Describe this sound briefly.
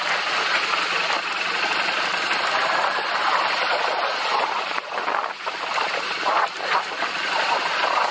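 BMW R1200 GS flat-twin motorcycle being ridden along a rough off-road track: a continuous mix of engine and road noise that rises and falls.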